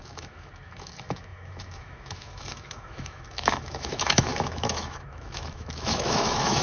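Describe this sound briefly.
Tangled costume jewellery being handled and pulled apart: beads, faux pearls and chains clicking and jangling against each other, with rustling.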